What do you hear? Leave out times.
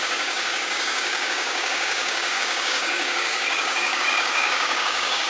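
Pressure washer running steadily, its jet spraying water onto a window-type air conditioner's chassis and coil: an even, unbroken hiss over the hum of the pump.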